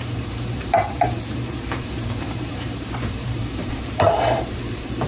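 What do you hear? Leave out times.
Kitchen faucet running into a stainless steel sink as diced tomatoes are rinsed in a mesh strainer.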